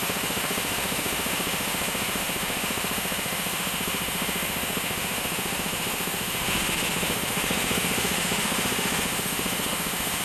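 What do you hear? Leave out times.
Large vertical band saw resawing acacia planks: the motor and blade run steadily with the rasp of the cut, growing a little louder at about three points as the blade bites harder into the wood.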